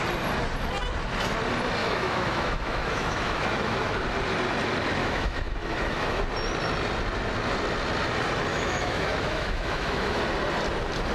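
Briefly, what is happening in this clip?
Rolls-Royce Trent 1000 engines of a Boeing 787-10 running at low thrust as the airliner taxis on the runway: a loud, steady jet rush with no change in pitch.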